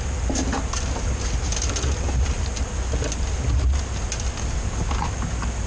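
Sparse, irregular light ticks and taps over a low rumble, with a faint steady high hiss.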